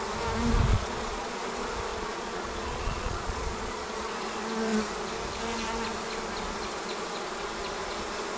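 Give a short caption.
Steady hum of a honeybee swarm clustered at the entrance of a nucleus hive, the bees buzzing as they move up out of the net into the hive.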